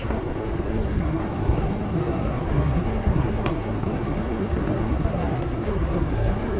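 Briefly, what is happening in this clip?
Steady kitchen background noise with a handful of sharp clinks as a ladle and spoon knock against metal pots, a pan and glass jars.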